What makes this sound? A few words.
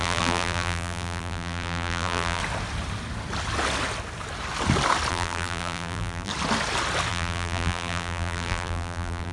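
waves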